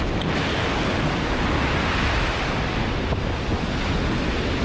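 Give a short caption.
Gale-force wind buffeting the microphone with a constant low rumble over rough sea waves breaking and surging.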